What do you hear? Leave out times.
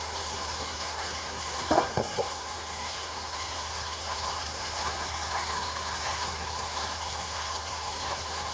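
Stand mixer motor running steadily, its wire whisk beating cream to a semi-whipped stage.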